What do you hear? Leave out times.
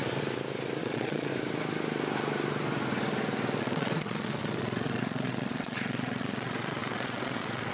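Busy street-market noise led by a motor vehicle engine running close by.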